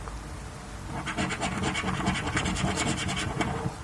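A coin scraping the silver coating off a paper scratchcard in a quick run of short, faint back-and-forth strokes. The strokes start about a second in and stop just before the end.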